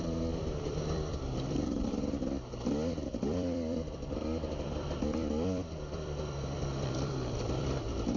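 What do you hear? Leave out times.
2016 Husqvarna 701's single-cylinder engine, fitted with an Akrapovic silencer and an open airbox, revving up and down as the throttle is repeatedly opened and closed while riding.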